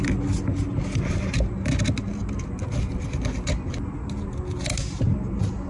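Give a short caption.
Shifter cable ends and their hard plastic fittings being handled and twisted on the shifter base, giving scattered small clicks and knocks.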